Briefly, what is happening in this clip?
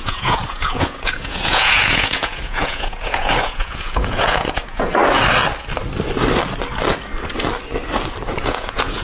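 A block of refrozen ice being bitten and chewed: steady crunching and crackling made of many sharp crisp cracks.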